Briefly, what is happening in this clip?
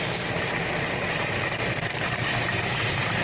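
Chicken wings deep-frying in a pot of hot oil: steady sizzling and bubbling with scattered crackles and a few sharper pops.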